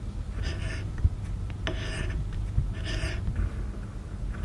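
Spiral-flute tap cutting a thread into a metal ball: faint scraping in four short strokes, about one a second.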